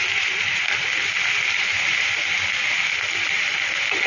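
Chopped onions and green chillies sizzling in hot oil in a non-stick kadai, a steady hiss.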